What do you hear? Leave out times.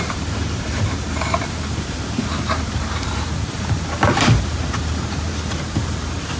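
Scattered light knocks, taps and rustles from hands handling a Surface Pro tablet and its keyboard cover, over a steady low hum.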